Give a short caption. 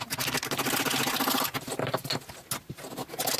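Rapid back-and-forth rubbing and scraping by hand on the wooden body of an antique molding plane, cleaning off the old grimy surface. The strokes come quickly, in several bouts with short pauses between them.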